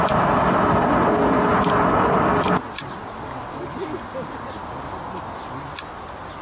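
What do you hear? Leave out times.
Steam train passing: Merchant Navy class Pacific 35028 Clan Line hauling a rake of coaches, a loud steady rumble with a ringing tone and a few sharp clicks.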